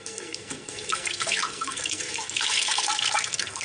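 Water splashing and trickling in a plastic bucket as a hand works in it, growing louder from about a second in.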